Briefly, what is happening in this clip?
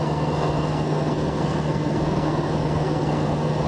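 Single-engine floatplane's engine and propeller running steadily in cruise flight, heard from inside the cabin as a constant low hum under a thick rush of noise.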